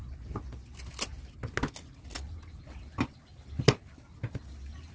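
Segmented wooden rings of sonokeling and petai jawa wood knocking and clacking against each other and the tabletop as they are handled and stacked: a series of light, separate wooden knocks, the loudest about four seconds in.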